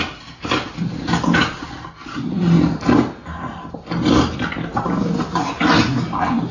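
Two French Bulldogs growling at each other in short, irregular bursts as they fight.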